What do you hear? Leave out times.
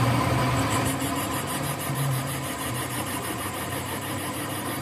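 Metal lathe running and turning the face of a metal hydraulic-cylinder coupling plate held in its chuck, a steady machining sound with several held tones.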